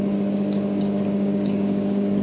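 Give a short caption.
Cookology CMDW2 tabletop dishwasher filling with water: a steady low hum from the machine.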